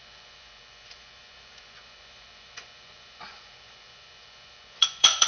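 Three quick, bright clinks on a small glass bowl about four and a half seconds in, after a few soft taps, over a faint steady hum.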